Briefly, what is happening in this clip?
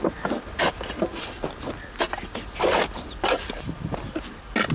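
Irregular scrapes and knocks of shovels digging in dry, sandy soil.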